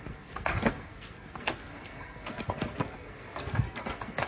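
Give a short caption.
Cardboard boxes being handled: a printed inner box slid out of its outer corrugated shipping carton, set down and its top flaps pulled open, with irregular scraping of cardboard on cardboard and several dull thumps.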